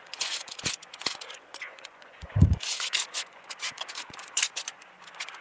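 Hands scraping loose soil and dry leaf litter back over dug sweet potato roots. It comes as a string of short, irregular scratches and crackles, with one dull thump about two and a half seconds in.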